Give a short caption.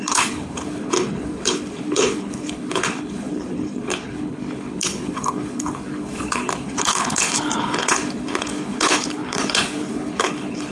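A person biting off and chewing pieces of a brittle white stick close to the microphone.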